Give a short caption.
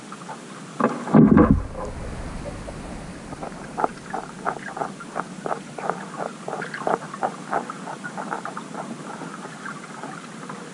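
Underwater sound in a weedy lake where bream and tench are feeding: irregular small clicks and ticks throughout.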